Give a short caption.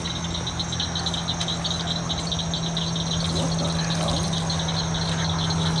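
Night insects trilling steadily in high-pitched bands.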